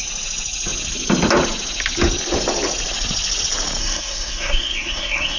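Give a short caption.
Outdoor ambience of insects droning steadily at a high pitch.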